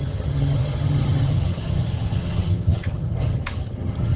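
Two sharp plastic clicks, about three and three and a half seconds in, as a small plastic bottle of red paint is handled and squeezed over a bowl of glue. A low steady hum runs underneath.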